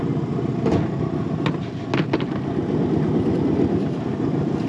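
Outboard motor idling steadily, with a few sharp knocks about one and two seconds in as the crab pot is hauled aboard.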